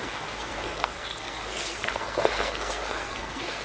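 River water running in a steady, even rush, with a faint low rumble underneath.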